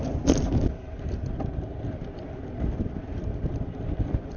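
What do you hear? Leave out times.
Wind rushing over the microphone of a camera on a moving gravel bike, with a steady low rumble of tyres rolling on the road and a few sharp clicks and rattles from the bike.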